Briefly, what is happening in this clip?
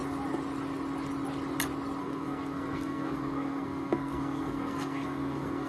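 Wooden spatula stirring a wet, bubbling mixture of roasted gram flour (besan) and water in a kadhai.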